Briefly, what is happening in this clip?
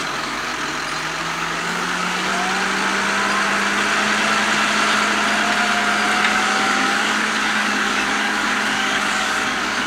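Large tractor's diesel engine running steadily under load.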